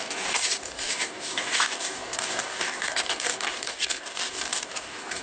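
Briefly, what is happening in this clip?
Cardboard and plastic CPU packaging being handled: a close run of scrapes, rustles and sharp clicks as the box is opened.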